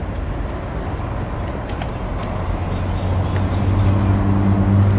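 Steady wind and rolling noise from a bicycle ride, with a motor vehicle's low engine hum growing louder from about three and a half seconds in.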